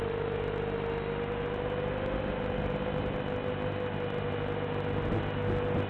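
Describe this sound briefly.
FPV quadcopter's brushless motors and propellers in flight, heard through the video transmitter's built-in microphone: a loud, steady whine whose pitch wavers slightly up and down with throttle, over a rushing noise.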